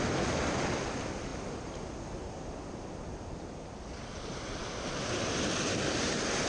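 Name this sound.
ocean waves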